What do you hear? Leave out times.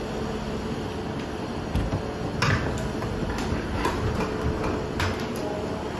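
A handful of sharp metallic knocks and clinks from hand tools at a drywall wall.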